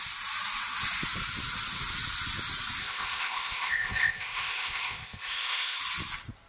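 Steady hiss with faint low clicks and scrapes as a plastic toy bullet train is handled on its plastic track. Near the end a loud steady hum suddenly starts.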